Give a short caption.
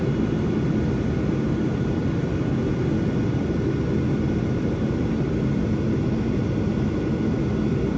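Steady cabin noise inside a Boeing 737-800 in flight: the even drone of its CFM56-7B turbofan engines and the rush of air past the fuselage, low and unchanging, with a faint steady whine above it.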